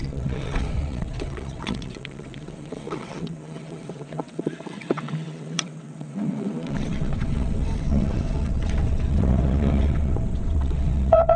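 Wind rumbling on the microphone aboard a fishing boat. The rumble drops away for a few seconds and comes back stronger about six and a half seconds in, with scattered small clicks and knocks and a brief high note near the end.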